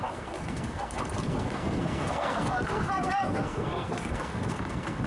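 Quick, scuffing footsteps of several people running around a pole on cobblestone pavement, mixed with the group's voices. A voice is loudest about two and a half to three and a half seconds in.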